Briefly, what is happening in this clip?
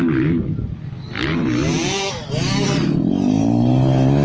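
Pit bike engine revving in a series of short bursts.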